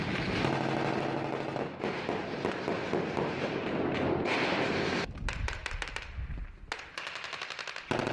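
Rifle fire in rapid automatic bursts mixed with single shots, with a long fast burst starting near the end. A steady rumble underneath drops away about five seconds in.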